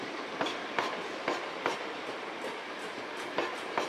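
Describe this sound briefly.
Electric multiple-unit passenger train rolling away over the station's points and rail joints: a steady rumble that slowly fades.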